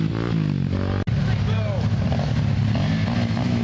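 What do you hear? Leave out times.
Racing ATV (quad) engines revving hard, their pitch rising and falling over and over with the throttle.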